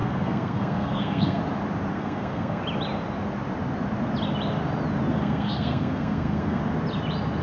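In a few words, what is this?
freight train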